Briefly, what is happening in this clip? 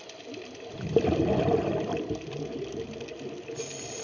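Scuba diver breathing through a regulator underwater.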